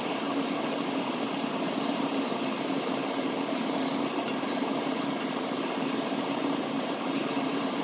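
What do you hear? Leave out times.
Chicken pieces and onions sizzling in hot oil in a pot: a steady hiss over a low hum.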